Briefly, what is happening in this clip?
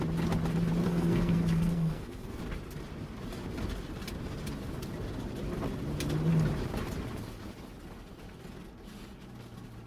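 Ford Bronco Raptor's twin-turbo V6 heard from inside the cab, its pitch rising and falling several times as the throttle comes on and off. Tyres rumble over rutted gravel, with a few knocks as the truck goes over bumps.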